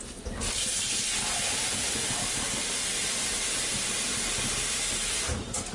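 Water pouring in a steady stream into a large stainless steel pot of soupy jambalaya, starting about half a second in and stopping shortly before the end.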